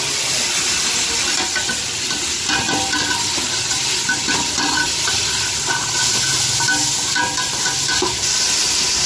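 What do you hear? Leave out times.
Mutton frying in masala in an aluminium pot. A steady sizzle starts up as the meat goes into the hot pot, and a perforated metal ladle stirring it scrapes and clicks against the pot at irregular moments.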